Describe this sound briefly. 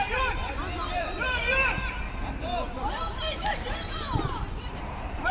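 Football players' short shouts and calls scattered across an open pitch during play, with no continuous talk.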